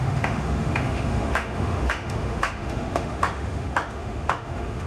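A metal utensil striking metal cookware repeatedly, about nine ringing clinks at roughly two a second, over a steady hum of traffic.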